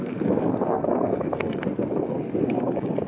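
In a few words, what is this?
wind noise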